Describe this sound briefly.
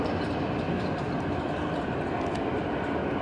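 Boeing 767-200 jet engines running steadily as the airliner comes in to land and rolls out on the runway, an even, loud rush of jet noise.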